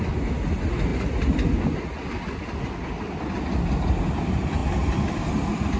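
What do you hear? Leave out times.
Hybrid transit bus running.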